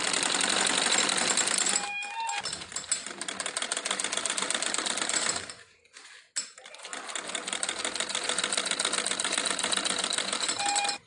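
Domestic sewing machine stitching a straight seam through cotton fabric, running fast and steady. It stops briefly about five and a half seconds in, then starts stitching again.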